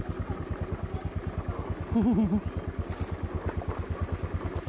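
Honda motorcycle engine running at a low, steady putter, about ten beats a second, as the bike rolls slowly downhill on dirt. A brief voiced sound comes about two seconds in.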